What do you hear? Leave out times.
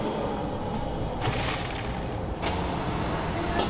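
Hot oil crackling and sizzling in a kadhai as a batch of batata vadas is lifted out in a wire strainer.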